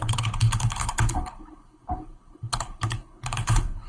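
Computer keyboard typing: a quick run of keystrokes in the first second, then a pause and a few scattered keystrokes in the second half.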